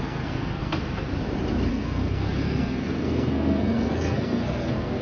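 A vehicle driving, with steady engine rumble and road and wind noise from inside the car.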